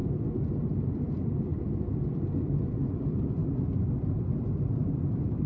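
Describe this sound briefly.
Steady cabin drone of a Boeing 737-900ER in cruise, heard from a window seat beside the engine. The CFM56-7B turbofan and the airflow over the fuselage make a dense, even low rumble.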